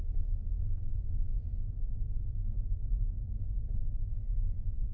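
Car driving slowly, a steady low rumble.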